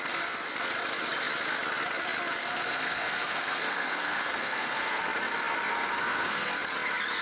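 Go-kart engine running under throttle, heard from the driver's seat, its note rising slowly through the middle. Near the end the tyres squeal in short bursts as the kart slides through a corner on the smooth indoor track surface.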